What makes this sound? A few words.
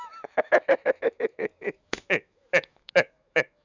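laughter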